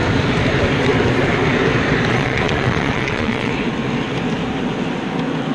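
O scale model freight train rolling past on the track, a steady rolling rumble with a few light clicks. It fades slowly as the last cars and the caboose move away.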